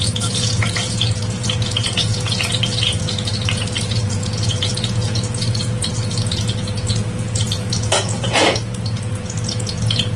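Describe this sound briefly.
Fenugreek seeds sizzling and crackling in hot oil in a steel kadai.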